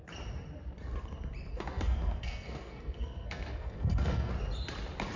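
Badminton rallies: rackets striking shuttlecocks in sharp irregular cracks, with shoes squeaking and feet thudding on a wooden gym floor. The loudest thud comes about three and a half seconds in.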